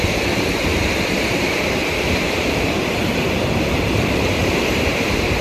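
Turbulent water churning out of a concrete canal outlet, a steady rushing noise.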